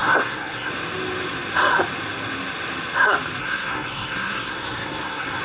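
A woman's voice pronouncing short, breathy isolated English consonant sounds as a pronunciation demonstration. There are three about a second and a half apart, then one more near the end, each falling in pitch, over a steady background hiss.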